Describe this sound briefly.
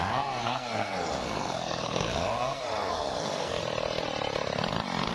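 Stihl MS 381 two-stroke chainsaw cutting into the base of a teak trunk at high revs.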